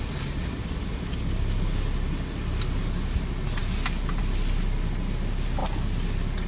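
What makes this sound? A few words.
wind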